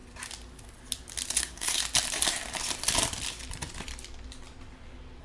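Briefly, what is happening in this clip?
The foil wrapper of a Panini Mosaic football card pack being torn open and crinkled by hand.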